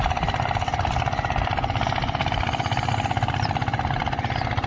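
An engine running steadily: a constant drone with a fast, even pulse and a held hum.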